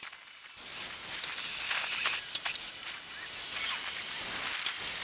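Automatic rollover car wash spraying water onto a car, a steady hiss that comes back louder about half a second in.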